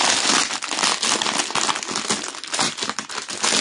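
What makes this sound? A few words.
plastic bag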